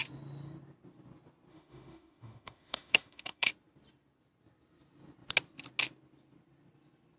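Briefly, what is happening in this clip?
Plastic shutter-style clicker on a camera-shaped View-Master 3D toy viewer pressed repeatedly, advancing the pictures.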